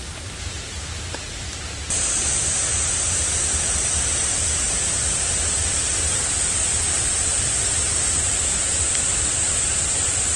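Heavy rain falling steadily, an even hiss with no separate drops or other events; it gets louder and brighter about one and a half seconds in.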